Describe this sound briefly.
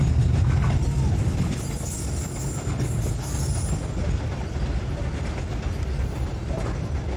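Container freight train's flatcars rolling past close by, the wheels rumbling and clacking over the rail joints, with thin high wheel squeals now and then.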